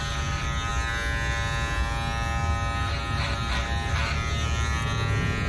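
Corded electric hair clipper running with a steady buzz while cutting hair over a comb at the back of the head, with a few faint rasps about three to four seconds in as the blade passes through the hair.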